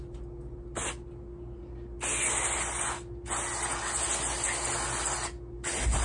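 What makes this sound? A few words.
aerosol spray can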